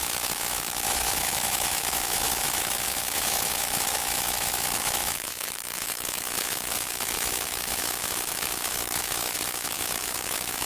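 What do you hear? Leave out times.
Dense, steady hiss and crackle: the surface noise of a worn late-1920s sound-film track.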